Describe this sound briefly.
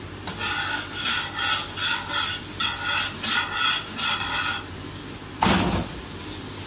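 Paratha frying in oil on an iron tawa, sizzling with a steady hiss.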